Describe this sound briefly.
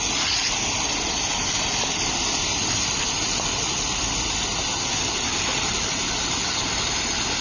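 Water rushing steadily over an overflowing check dam.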